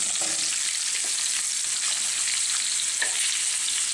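Hot oil sizzling in a frying pan as diced beetroot is tipped onto mustard seeds, cumin, urad dal and green chillies frying in it, with scattered pops and clicks through the steady hiss.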